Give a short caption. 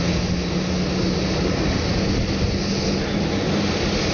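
Jet engine noise from a taxiing Boeing 747-400 with GE CF6-80C2 turbofans.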